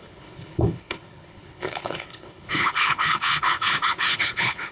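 Quick, rhythmic panting breaths, about five a second, a person voicing a toy dog panting. They start after a soft thump about a second in.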